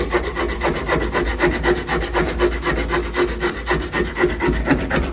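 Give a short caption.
Small pocketknife saw blade sawing back and forth through a bark-covered wooden branch clamped in a vise, a steady rasping cut.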